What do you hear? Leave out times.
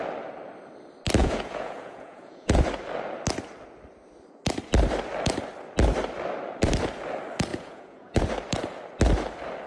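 A multi-shot firework cake (battery) firing.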